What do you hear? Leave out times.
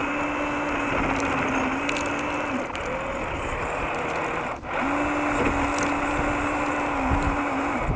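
Electric motor and gear drivetrain of an Axial SCX10 RC scale crawler whining steadily under load as it climbs a steep sand bank.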